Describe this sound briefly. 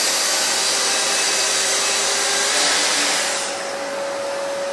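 Festool plunge-cut circular saw on its guide rail, with its dust extractor running, cutting a straight reference edge along an MDF panel.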